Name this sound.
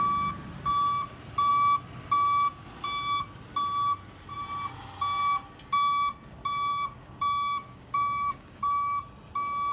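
backup alarm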